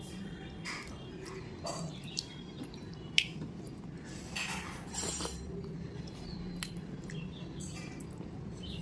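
Eating sounds: a mouthful of khichdi being chewed, then fingers squishing and mixing soft khichdi in a steel plate, with scattered small clicks and one sharp click against the plate a little under three and a half seconds in. A steady low hum runs underneath.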